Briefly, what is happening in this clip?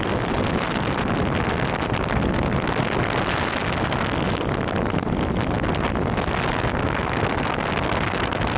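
Honda CBR1000F inline-four motorcycle engine running at a steady cruise, mixed with wind rushing over the microphone.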